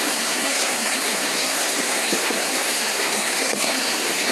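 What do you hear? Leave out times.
Shallow stream running over a rocky bed: a steady, even rush of flowing water.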